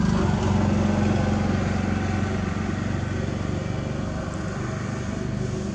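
A small engine running steadily, slowly fading away.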